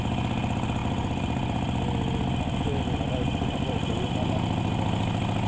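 Harley-Davidson Sportster Iron 1200's air-cooled V-twin running through a Vance & Hines exhaust while riding, a steady uneven throb; the engine note drops a little about four seconds in as the throttle eases.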